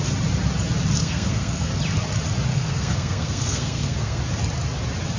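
Steady outdoor background noise: a constant low rumble under an even hiss, with a few faint short high sounds.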